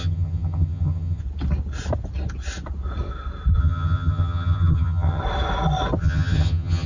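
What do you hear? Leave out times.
A man drawing a hit from a vape pen, holding it.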